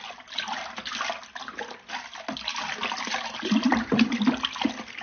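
Wort sloshing and splashing as it is stirred hard with a perforated brewing paddle in a fermenter, choppy and irregular. The stirring whips air into the wort after the yeast is pitched, raising a head of foam.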